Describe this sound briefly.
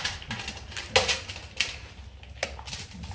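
Rottweiler licking and nosing the last dry kibble around a stainless steel bowl, the metal bowl clinking and scraping in irregular knocks.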